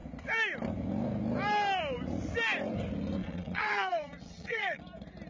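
Men shouting and hollering in about six loud, rising-and-falling yells, over the low steady hum of an idling motorcycle engine.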